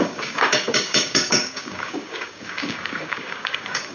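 A quick run of sharp clicks and clinks of small hard objects being handled, about eight in the first second and a half, then fainter scattered ticks.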